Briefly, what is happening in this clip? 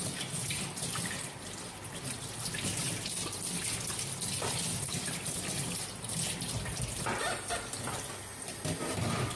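Dishes washed by hand at a stainless steel sink: a tap running steadily, with scattered clanks and clatters of metal pots and utensils.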